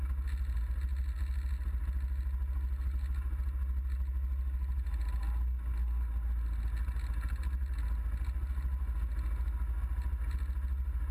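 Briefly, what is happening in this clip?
Engine of an off-road vehicle running as it crawls over rock, under a constant heavy low rumble.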